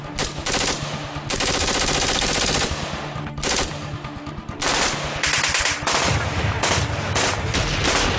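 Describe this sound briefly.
Automatic gunfire.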